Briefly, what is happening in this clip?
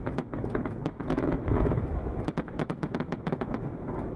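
Aerial fireworks display: a rapid run of sharp bangs from bursting shells over a rumbling background.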